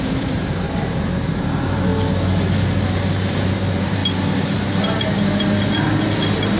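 A steady engine running noise with a low hum, like a vehicle engine.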